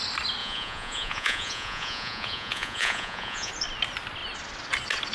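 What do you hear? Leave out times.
Garden birds singing and chirping over a steady outdoor hiss.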